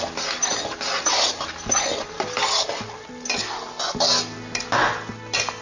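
A spoon scraping and stirring panjiri in a pan as ground nuts are added to the ghee-roasted flour, in a run of short strokes with one sharp knock of the spoon against the pan about three-quarters of the way through.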